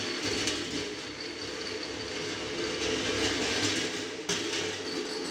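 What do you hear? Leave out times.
A 22 mm marble rolling along the copper-wire tracks of a rolling ball sculpture.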